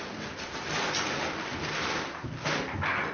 Berlin Kreuzberg Schlesische Str. - pediatrist
at the pediatrist, waiting room ambience
(tech note: olympus ls-5)